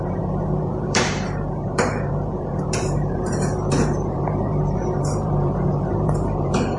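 Two metal spatulas chopping and tapping on a frozen steel ice-cream cold plate, a short sharp clack roughly every second, over a steady low hum.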